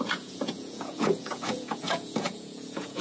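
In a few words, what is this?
wood tapping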